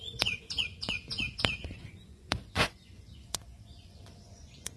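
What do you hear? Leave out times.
Birds chirping.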